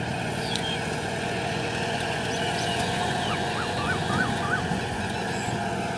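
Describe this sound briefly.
Kubota tractors' diesel engines running steadily under load while ploughing a flooded rice field, a continuous even drone.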